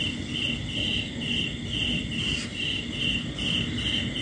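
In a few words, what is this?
cricket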